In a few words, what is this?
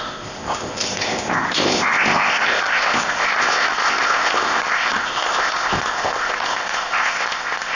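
applause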